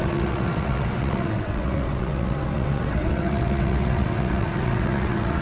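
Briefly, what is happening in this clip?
Dynapac SD2500CS tracked asphalt paver's diesel engine running steadily.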